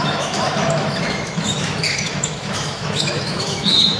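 Indoor handball play: the ball bouncing and shoes squeaking on the hall floor, with players shouting. A short whistle blast comes near the end as a player goes down.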